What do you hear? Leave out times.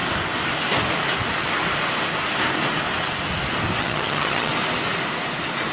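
Steady pouring rain, with a few sharp ticks standing out from it.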